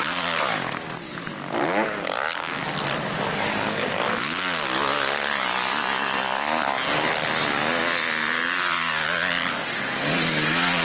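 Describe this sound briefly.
Motocross dirt bikes running hard on the track, their engines revving up and falling away again and again as riders work the throttle through corners and straights.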